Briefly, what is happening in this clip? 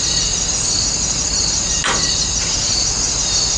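Crickets chirping.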